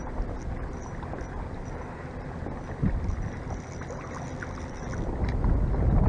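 Water lapping and sloshing against a small fishing raft, with wind rumbling on the microphone, getting louder toward the end.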